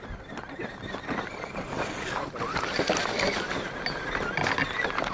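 RC rock crawler driving over loose rocks and through dry brush: a small motor and drivetrain whirring, with stones clattering and knocking under the tyres. It grows louder about two seconds in, with sharp knocks near the middle and toward the end.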